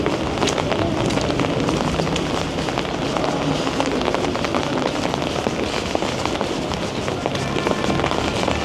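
Rain falling: a steady hiss with many sharp drop ticks scattered through it.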